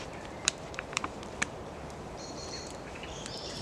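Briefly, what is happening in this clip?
Wood campfire crackling.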